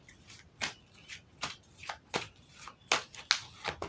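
A deck of tarot cards being shuffled by hand: a string of irregular soft flicks and rustles as the cards slide and slap together.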